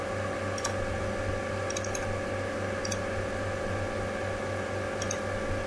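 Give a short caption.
Computer mouse clicking.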